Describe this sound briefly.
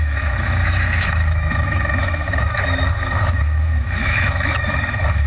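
Side-by-side off-road vehicle's engine running as it drives, heard from inside the cab: a loud low drone that swells and eases with the throttle, over steady rattle and wind noise.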